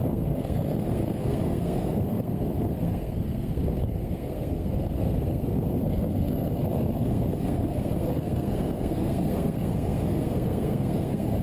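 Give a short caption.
Loud, steady wind rush buffeting the microphone of a body-mounted camera during a fast descent under a canopy: a dense low rumble with no engine tone.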